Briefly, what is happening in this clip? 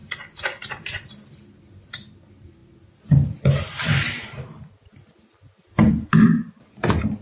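Small clicks and knocks from a CPU air cooler and its mounting hardware being handled and fitted onto a motherboard on a table.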